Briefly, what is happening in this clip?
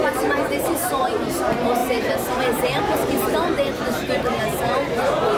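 Many overlapping voices of a crowd of children and adults chattering at once, echoing in a large hall.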